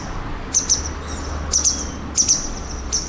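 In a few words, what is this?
bird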